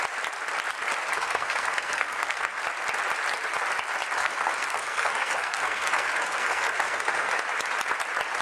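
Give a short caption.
Concert audience applauding, steady and unbroken.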